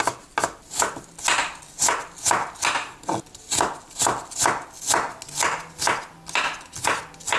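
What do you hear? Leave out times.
A broad kitchen knife cutting stacked carrot slices into thin shreds on a wooden chopping board.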